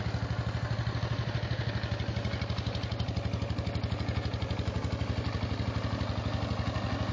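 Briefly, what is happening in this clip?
Changchai single-cylinder diesel engine of a walk-behind power tiller running steadily while the tiller works, a fast, even chugging.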